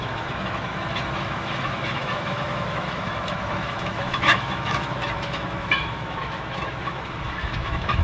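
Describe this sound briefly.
Claas Axion tractor's diesel engine running steadily under load as it pulls a Horsch Joker RT disc cultivator through the soil.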